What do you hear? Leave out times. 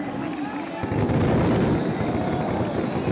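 Fireworks crackling in a dense, rapid string over a football crowd singing.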